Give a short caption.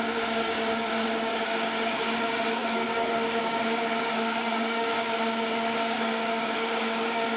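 Automatic circumferential welding machine arc-welding the seam of an LPG gas cylinder: steady welding and machine noise.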